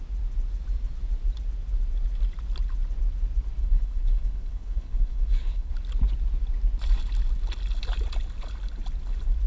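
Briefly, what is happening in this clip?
A hooked pickerel fighting beside the boat: several short bursts of water splashing and thrashing at the surface, over a low steady rumble of wind on the microphone.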